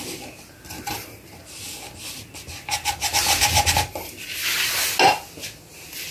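Plastic jar lid pressed and twisted through rolled dough against a countertop: dry rubbing and scraping, strongest about three to four seconds in. A single sharp click just after five seconds.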